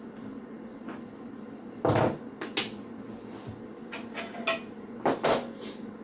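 About half a dozen sharp knocks and clatters of tools being handled and set down on a hard floor, ending with a low thump as a mitre block is put down.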